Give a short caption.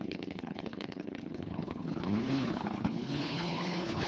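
Mitsubishi Lancer Evolution rally cars' turbocharged four-cylinder engines at full throttle. The pitch climbs and drops back at each gear change, over three passes.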